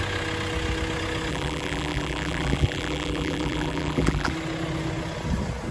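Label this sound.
excavator engine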